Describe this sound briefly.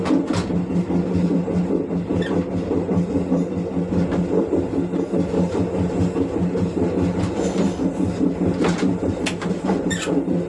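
Passenger train carriage in motion, heard from inside: a loud, steady running noise of wheels on rail with a few sharp clicks.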